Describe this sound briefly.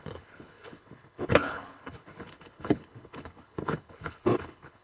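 Hard plastic seat-back panel being pushed and knocked into place by hand, a series of sharp knocks and clicks, about half a dozen loud ones with lighter ticks between, as its push-in Christmas-tree fasteners are pressed into their holes.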